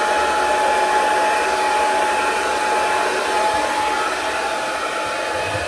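Hand-held hair dryer running steadily with a high whine, blowing wet acrylic paint across a canvas in a Dutch pour.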